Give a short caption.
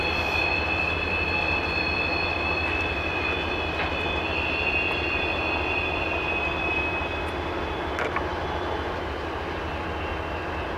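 Freight cars rolling slowly through a rail yard, their wheels squealing in long, high, steady tones.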